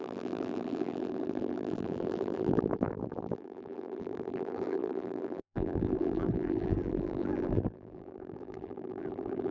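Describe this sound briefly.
Steady, engine-like droning hum of the guangan, the bow-and-ribbon hummers strung across the tops of big Balinese bebean kites flying overhead, with the voices of onlookers mixed in.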